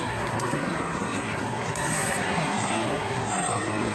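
Steady city background hum of distant street traffic.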